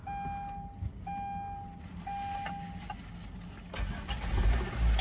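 The Kia's dashboard warning chime beeps three times, about one a second, then about four seconds in the engine cranks and starts, settling into a low steady run.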